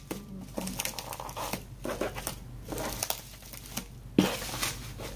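Bubble wrap being pulled off a boxed gift and crumpled: irregular crinkling and crackling with many short sharp clicks, and one louder snap about four and a half seconds in.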